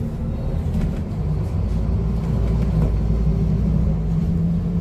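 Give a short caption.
Scania N230UD double-decker bus heard from the upper deck, its five-cylinder diesel engine and road noise as it pulls away from a stop and drives along, the engine note rising and falling with the gear changes and speed.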